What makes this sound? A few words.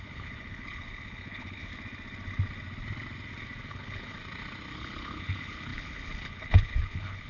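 motorcycle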